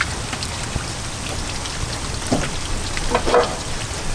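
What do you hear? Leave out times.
Steady rain hiss.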